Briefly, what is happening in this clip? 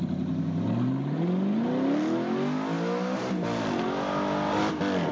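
Audi R8 on a loud aftermarket exhaust, idling steadily and revved several times, each rev sweeping the engine note up and letting it fall back to idle.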